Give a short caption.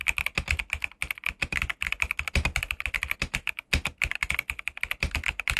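Feker IK75 V3 gasket-mount mechanical keyboard with a polycarbonate plate being typed on quickly in a typing test: a continuous stream of keystroke clacks.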